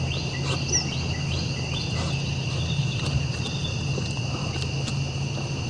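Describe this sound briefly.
Steady evening chorus of insects, a continuous high drone in two pitches.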